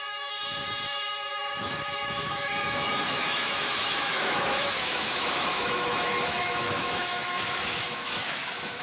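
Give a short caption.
A Pakistan Railways GEU-40 diesel-electric locomotive's horn sounds continuously as the express approaches at speed, growing louder.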